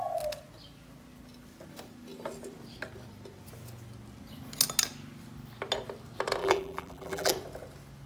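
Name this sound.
dove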